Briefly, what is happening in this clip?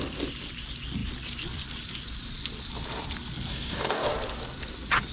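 Garden hose spraying water onto a boat and its trailer.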